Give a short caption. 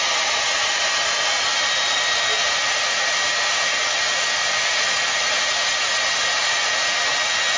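Hand-held hair dryer running steadily, a constant rush of blown air with a thin steady whine on top.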